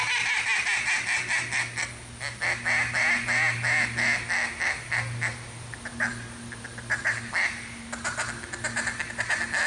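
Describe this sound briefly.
RNT Daisy Cutter single-reed duck call blown in rapid strings of mallard hen quacks, several runs separated by short pauses, some of them falling in pitch from note to note.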